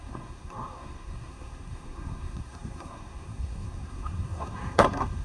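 Wind rumbling on the microphone aboard a kayak, with a few soft knocks and one sharp knock about five seconds in.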